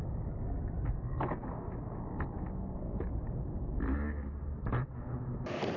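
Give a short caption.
Skateboard wheels rolling and rumbling on a concrete bowl, with scattered sharp clacks of the board.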